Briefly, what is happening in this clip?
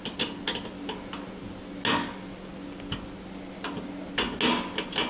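Hand screwdriver tightening screws on a metal generator interlock switch plate: scattered small clicks and metal taps.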